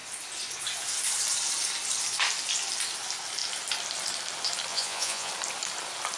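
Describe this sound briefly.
Batter-coated fish pieces deep-frying in hot mustard oil in a pan: a steady sizzle with scattered pops and crackles.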